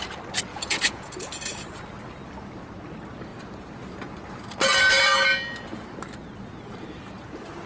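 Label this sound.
camping stove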